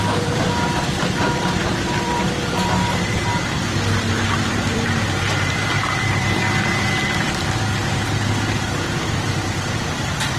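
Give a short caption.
Heavy diesel construction machinery running steadily.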